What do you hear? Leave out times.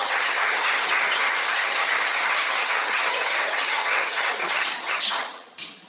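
Applause.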